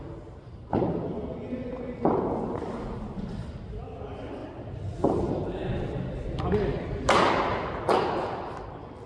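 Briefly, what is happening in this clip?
Cricket balls being struck and thudding into the nets and turf of an indoor practice hall.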